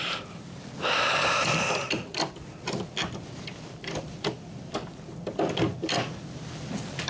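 A key rattling and clicking in an old door lock, many small irregular metallic clicks over several seconds, the loudest about five and a half seconds in, as the door is unlocked. A short breathy hiss comes about a second in.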